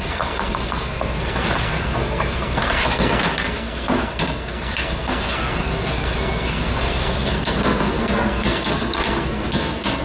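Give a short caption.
A scrubber rasping and rubbing around the cups of metal muffin tins by hand, with frequent small clanks and knocks of the tins on a stainless-steel counter, over a steady low hum of commercial kitchen machinery.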